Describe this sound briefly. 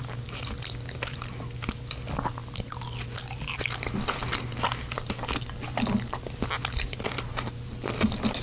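Close-miked chewing of seasoned potatoes: biting and crunching with many quick, irregular mouth clicks, over a steady low hum.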